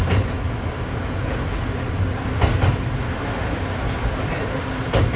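Tsugaru 21 diesel railcar running along the line, its engine a steady low drone. Three evenly spaced clacks from wheels passing over rail joints come about two and a half seconds apart.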